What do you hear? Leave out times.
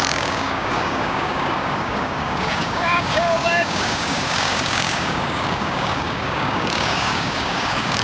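Steady outdoor background noise at a soccer field, with faint distant voices of players and spectators.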